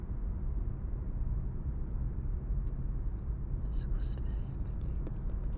tree crown poems, Piramida - lunar
partial lunar eclipse, full moon, whisperings and spoken words, traffic hum
Maribor, Slovenia, 25 April 2013